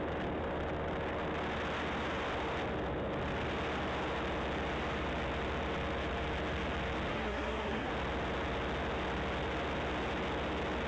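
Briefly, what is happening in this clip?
Paramotor engine and propeller running steadily in flight, very loud and close, its drone holding a near-constant pitch that drifts only slightly.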